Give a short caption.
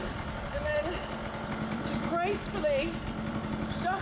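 A woman's short vocal exclamations, several brief rising and falling cries, over a steady low hum.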